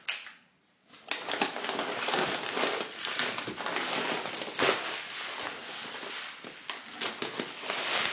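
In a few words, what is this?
plastic packaging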